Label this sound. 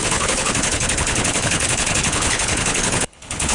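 ship alarm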